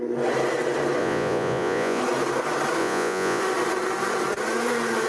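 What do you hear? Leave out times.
Countertop blender switched on abruptly and running steadily at full speed, re-mixing oat waffle batter thinned with plant milk.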